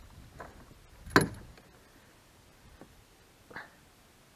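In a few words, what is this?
water splash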